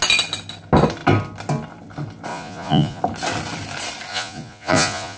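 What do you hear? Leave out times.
Wooden spoon stirring a thick sauce in a stainless steel saucepan.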